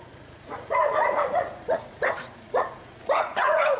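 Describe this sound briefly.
A dog barking over and over in irregular runs of short, sharp barks.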